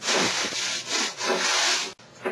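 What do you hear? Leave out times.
Rustling and crinkling of leafy greens and plastic produce bags being handled, in a series of irregular bursts separated by short pauses.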